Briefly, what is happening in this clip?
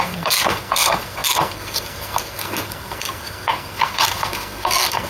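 Hand ratchet clicking in quick runs of strokes with short pauses between them, as 8 mm bolts are run into a plastic condenser fan shroud.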